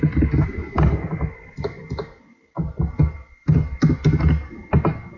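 Computer keyboard keystrokes: irregular clusters of dull taps and thunks, with short pauses between words, as names are typed in.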